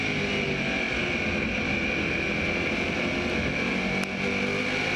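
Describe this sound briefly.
On-board sound of an SK Modified's small-block V8 at racing speed.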